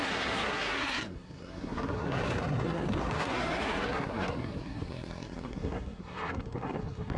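Wind buffeting the microphone of a moving motorbike, with a small engine running underneath. The rush of wind dips briefly about a second in, then comes back in gusts.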